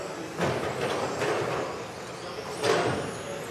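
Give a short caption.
Several radio-controlled racing cars running on a hall track, with high motor whines rising and falling as they speed up and slow down over a steady echoing bed of tyre and motor noise.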